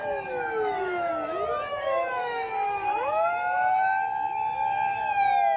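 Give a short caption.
Sirens of several Japanese fire engines and emergency vehicles in convoy, sounding together out of step.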